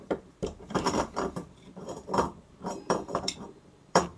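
Steel open-end spanners clinking and scraping against each other and against a gearbox shaft nut and gear as they are worked by hand, with a sharp metal clank about four seconds in.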